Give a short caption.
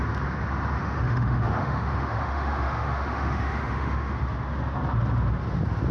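Steady road noise and engine hum of a moving car, heard from inside the cabin, with rushing air.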